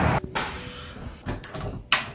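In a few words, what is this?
door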